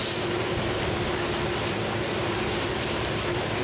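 A steady mechanical hum holding one constant tone, with a brief soft hiss about a quarter second in.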